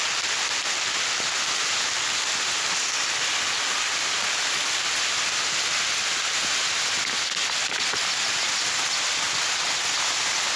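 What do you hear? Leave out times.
Steady rain falling on a field of leafy crops.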